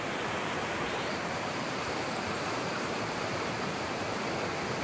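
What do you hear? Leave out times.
Steady rush of a fast, swollen, muddy river running in turbulent water.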